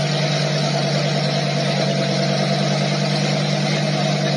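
Lamborghini Huracán's V10 idling steadily, heard close to its rear exhaust outlets.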